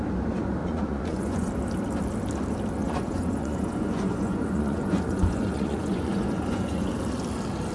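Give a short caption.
Steady low rumble of an Airbus A320 in cruise, engines and airflow heard from inside the cabin lavatory. A few light clicks of handled fittings sound over it.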